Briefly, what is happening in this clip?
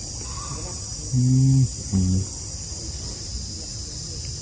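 Steady high-pitched drone of forest insects throughout.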